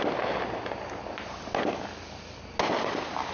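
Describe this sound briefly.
Consumer multi-shot fireworks cakes firing shot after shot.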